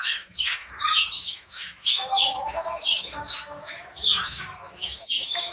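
Small birds chirping faintly, many short high chirps overlapping without a break.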